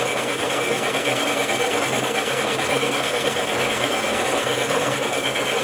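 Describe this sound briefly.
Small benchtop metal lathe running under cut, its motor humming steadily while a carbide-insert tool turns a large steel workpiece.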